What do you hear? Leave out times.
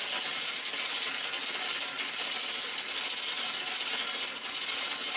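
A motor-driven machine or power tool running loud and steady with a high whine.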